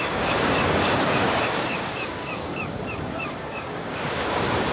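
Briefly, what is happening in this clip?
Ocean surf: waves breaking and washing up the beach.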